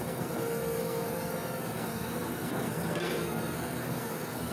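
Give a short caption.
Komatsu PC200 hydraulic excavator's diesel engine running steadily, with a whine that comes and goes and several sharp metallic clanks at irregular intervals as the machine moves.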